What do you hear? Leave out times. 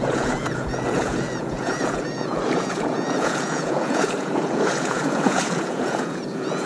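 Boat motor running at a steady pitch while the boat moves over open water, with water rushing and splashing against the hull and wind buffeting the microphone.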